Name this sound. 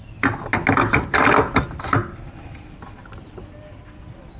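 metal parts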